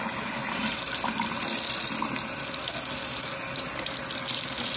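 Water running steadily from a tap onto long wet hair while fingers work through it.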